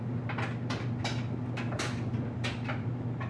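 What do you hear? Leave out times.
LG Mega Capacity clothes dryer tumbling a load of stuffed animals: a steady low motor hum under frequent, irregular clicks and knocks from the load striking the drum.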